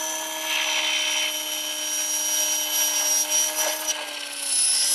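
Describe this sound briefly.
Radio-controlled model helicopter in flight, a steady high whine from its motor and spinning rotor that swells and fades as it moves about.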